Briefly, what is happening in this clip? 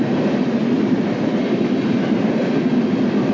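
Union Pacific freight train's cars rolling past at close range, a loud, steady noise of steel wheels running on the rails.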